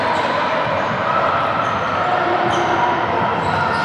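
A basketball being dribbled on a gym floor during play, mixed with the squeak of shoes and players' and spectators' voices echoing in the hall.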